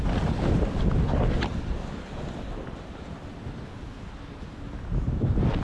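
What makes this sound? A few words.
skis on snow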